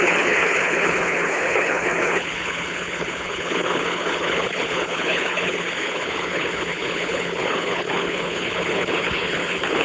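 Surf washing up over beach sand: a steady rushing hiss of breaking water, which drops a little in level about one and a half seconds in.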